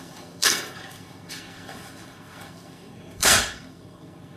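Two sharp slaps on a wooden tabletop, about three seconds apart. The second is a stiff tooled leather sheath blank landing flat on the table.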